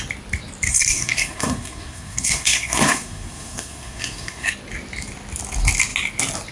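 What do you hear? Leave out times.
Dry, hard soap crunching: irregular crisp crackles and snaps in short clusters, with brief pauses between.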